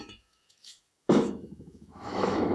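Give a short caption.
Rusty steel gun parts knocked, clicked and scraped against each other as they are worked loose by hand.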